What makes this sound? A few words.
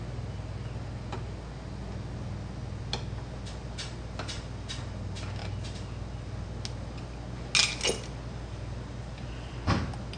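carburetor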